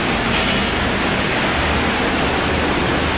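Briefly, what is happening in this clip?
Apple processing machine running: a steady mechanical noise.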